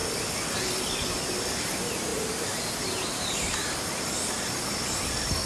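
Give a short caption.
Outdoor ambience: a steady high-pitched insect trill over a constant background hiss.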